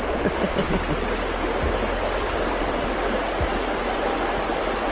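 River current running steadily: a continuous rush and babble of flowing water.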